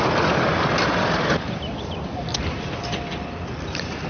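Practice swing with a golf wedge: one sharp click about two and a half seconds in as the club clips the turf. Faint outdoor air noise drops away about halfway through.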